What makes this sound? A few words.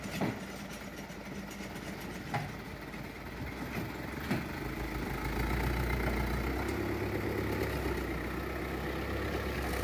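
dump truck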